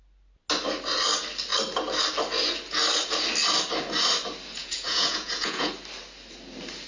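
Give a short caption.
Dressmaking scissors cutting through fabric on a table: a run of rasping snips.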